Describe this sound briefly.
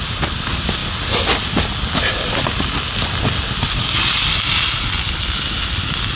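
Oak campfire crackling and popping, with stretches of sizzling from a frying pan of potatoes and mushrooms warming over the flames.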